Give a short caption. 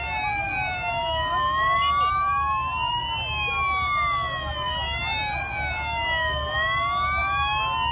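Police motorcade sirens wailing.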